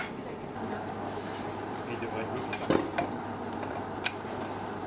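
Kitchen clatter of metal utensils and pans: a few sharp clinks and knocks over a steady background hum.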